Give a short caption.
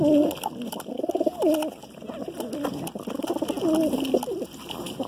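Domestic pigeons cooing, about five rolling calls that rise and fall in pitch, with light ticks of beaks pecking at scattered grain between them.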